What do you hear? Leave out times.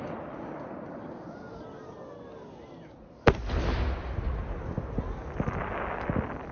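Aerial fireworks shells.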